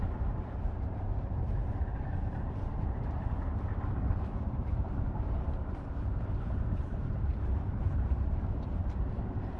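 Steady low rumble of motor vehicle engines, with a faint hum and no break.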